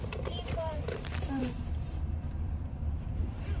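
Steady low rumble of a car heard from inside its cabin, with faint voices talking over it in the first couple of seconds.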